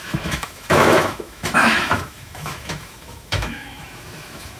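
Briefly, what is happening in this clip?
Small pump spray bottle of Tattered Angels Glimmer Mist being tried out.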